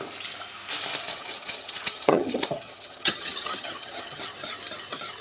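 Wine poured into a simmering light roux sauce in a stainless steel pot, which hisses from about half a second in, then a wire whisk stirring the sauce, clicking and scraping against the pot. There are a few sharper knocks against the pot partway through.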